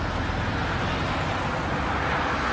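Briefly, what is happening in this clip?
Steady road and engine noise inside a moving vehicle's cabin, picked up by a dashcam: an even hiss with no distinct events.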